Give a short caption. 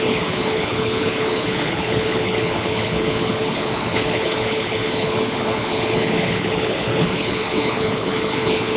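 BISSELL CleanView Compact upright vacuum switched on.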